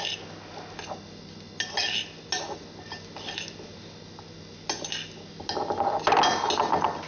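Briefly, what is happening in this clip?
Metal spoon stirring and scraping damp breadcrumbs in a ceramic bowl, with repeated clinks against the bowl.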